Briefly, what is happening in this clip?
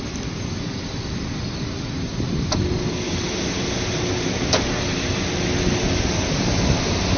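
Packaged air-conditioning unit running after start-up.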